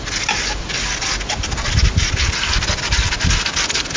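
Shallots, garlic and potato frying in olive oil in a stainless steel pot: a faint steady sizzle with fine crackles. A few dull knocks come about two to three and a half seconds in.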